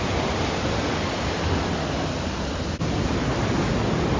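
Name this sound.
waterfall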